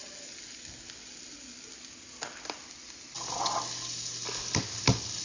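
Shiitake mushrooms sizzling in butter and oil in a frying pan: a steady hiss with a couple of faint clicks. About three seconds in, it changes abruptly to a louder hiss with a low steady hum and several sharp knocks.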